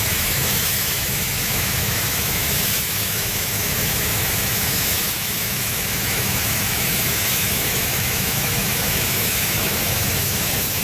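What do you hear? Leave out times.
Gravity-feed spray gun hissing steadily as compressed air atomises paint, with a steady low hum underneath.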